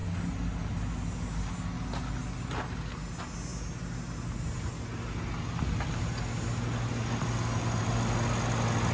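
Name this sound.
truck engine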